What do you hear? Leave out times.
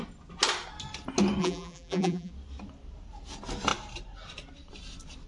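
Irregular clicks and knocks from hands handling a front-loading washing machine's plastic-housed control board and its wiring.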